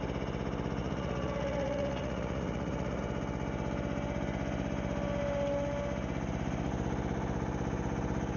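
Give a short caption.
Steady drone of engines on an aircraft flight line, a low hum made of several held tones.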